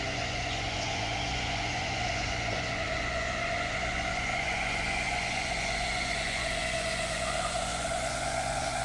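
Steady electrical hum with a wavering whir, typical of a reef tank's circulation pumps running.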